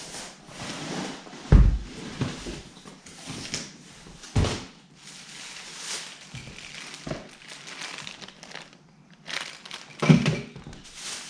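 Cardboard box and plastic packaging being handled: irregular rustling and crinkling, broken by a few dull thumps.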